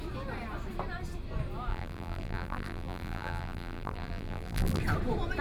Changning District, Shanghai - Line 4 (Shanghai Metro)
from Zhongshan Park Station to Yishan Road Station, Binaural recording, Zoom H6+ Soundman OKM II
Shanghai, China